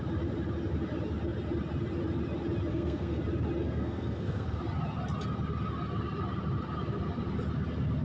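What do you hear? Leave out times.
Excavator's diesel engine running steadily, heard from inside the operator's cab.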